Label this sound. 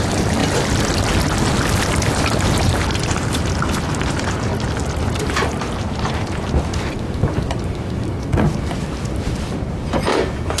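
simmering stew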